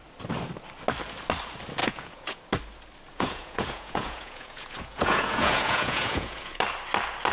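Hatchet chopping into pallet wood: a series of sharp wooden chops about half a second apart, then a rustling, scraping stretch about five seconds in, then three quick chops near the end.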